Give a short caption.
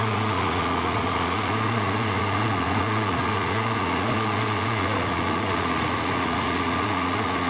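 Diesel engine of a Mount Washington Cog Railway biodiesel locomotive running steadily, a loud, even, low drone with no change in speed.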